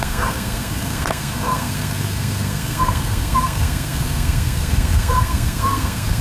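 Short, mid-pitched bird calls, mostly in pairs, a few times over a steady low rumble. A single sharp click about a second in is the loudest sound.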